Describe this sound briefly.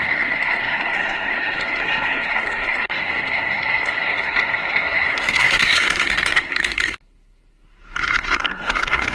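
A crowd of marbles rolling down a wavy serpentine groove in a wooden slope, a steady whir with a clear ringing tone.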